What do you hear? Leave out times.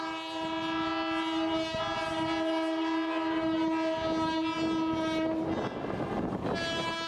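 WAP-4 electric locomotive sounding its horns together in three long blasts as it approaches and passes.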